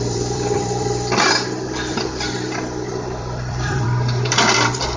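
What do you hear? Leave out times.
John Deere 17D mini excavator's diesel engine running, swelling and easing several times as the hydraulics are worked.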